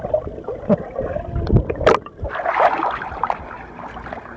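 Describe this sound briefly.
A splash as the camera plunges into swimming-pool water.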